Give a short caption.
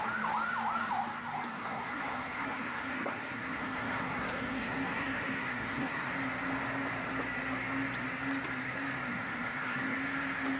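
Street traffic.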